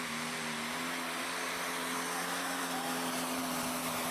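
A John Deere Pro Stock pulling tractor's turbo-diesel engine at high revs under load as it drags the weight sled. It holds a steady, near-constant pitch that creeps up slightly and grows a little louder near the end.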